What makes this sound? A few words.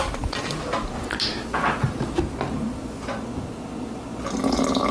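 pouring liquid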